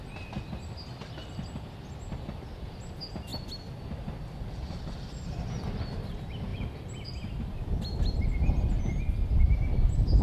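Narrow-gauge steam train running along its line at a distance, a low rumble that grows louder about eight seconds in, with birds chirping repeatedly.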